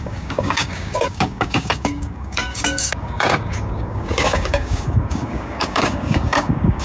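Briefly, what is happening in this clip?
A string of irregular light knocks and clinks, some with a brief metallic ring, from small hard objects being handled.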